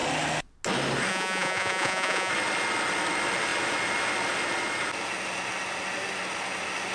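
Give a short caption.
Countertop blender motor running steadily as it purées beetroot and carrot.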